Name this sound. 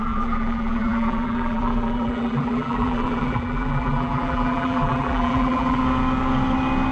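rally car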